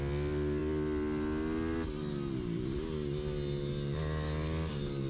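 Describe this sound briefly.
YCF SM 190 Daytona pit bike's single-cylinder four-stroke engine at racing pace, heard from on board. The pitch climbs under throttle and drops sharply again and again as the rider shifts gear and backs off into the corners, over a steady rush of wind.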